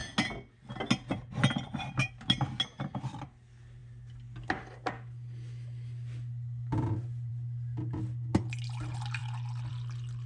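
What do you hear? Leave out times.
Clinking and clattering of a ceramic mug and a coffee-maker carafe being handled on a kitchen counter.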